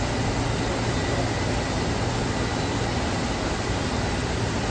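Steady low hum and whir of a fast wire EDM's wire drum running, winding molybdenum wire as the drum travels sideways toward its limit.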